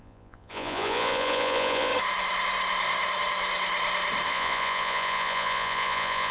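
Electric linear actuators (10,000-newton units) whining as they raise the folding steel deck frame of a truck. The motors spin up with a rising whine about half a second in, then settle into a louder, steady whir.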